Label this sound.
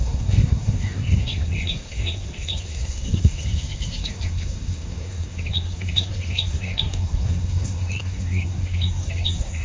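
bird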